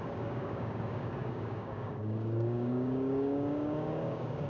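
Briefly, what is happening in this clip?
2006 Ford Fiesta ST150's 2.0-litre four-cylinder engine, fitted with a cone air filter and a resonator-deleted exhaust, heard from inside the cabin while driving. It accelerates hard through the gears, the pitch rising and dropping back at each upshift.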